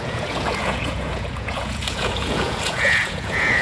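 Water sloshing and splashing around water buffalo wallowing in a muddy canal as a calf swims among them, with a few sharp splashes. Two short, high calls come about three seconds in.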